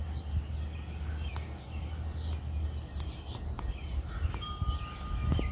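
Wind chimes ringing, one clear note held from about three-quarters of the way in, amid the short chirps of small backyard birds at a seed feeder, over a low steady rumble.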